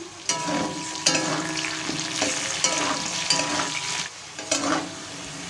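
Potato wedges sizzling in hot mustard oil in a metal kadai, with a metal spatula scraping and clinking against the pan again and again as the potatoes are stirred and turned.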